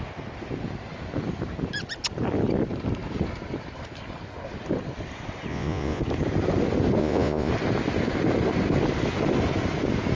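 Wind buffeting the microphone over small waves washing onto a sandy beach. The rumble grows louder about halfway through, and about one and a half seconds in there are three short, high squeaks.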